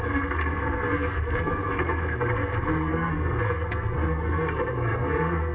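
Ford Fiesta Mk7 rallycross car's engine at racing speed, heard inside the stripped, caged cabin, its revs rising and falling repeatedly over loud road and tyre noise.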